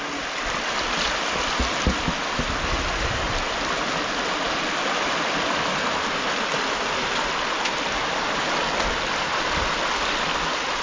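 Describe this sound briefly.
River water rushing steadily over rocks, with a few brief knocks.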